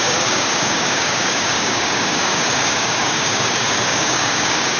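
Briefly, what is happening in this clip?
Sea surf breaking and washing up a sandy beach, a steady even rush of water with no separate wave crashes standing out.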